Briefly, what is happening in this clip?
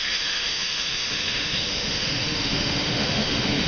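NSWGR 59 class 2-8-2 steam locomotive 5917.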